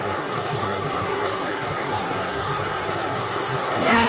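Steady background hum and hiss of room noise.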